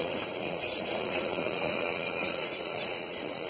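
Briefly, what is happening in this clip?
Freight train's steel ore wagons rolling past close by: a steady rumble of wheels on the rails, with high, wavering steel-on-steel squeals that rise and fade as the wagons go by on the curve.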